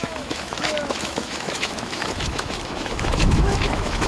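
Running footsteps of several runners, with faint voices in the background. A low rumble builds near the end.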